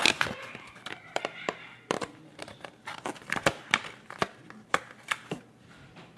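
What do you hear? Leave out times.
Paper stickers being peeled off their glossy backing sheets and pressed onto a sticker book page: irregular crinkling and peeling rustles with light taps.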